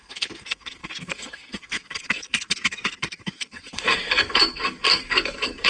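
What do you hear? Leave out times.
Ratchet spanner clicking while a bolt on the strut top-mount plate is turned.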